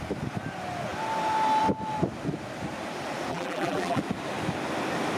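Sea waves washing in steadily, with wind buffeting the microphone.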